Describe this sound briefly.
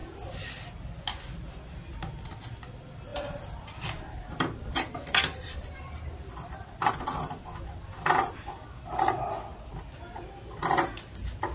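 Large steel tailor's shears cutting through folded cotton lining cloth.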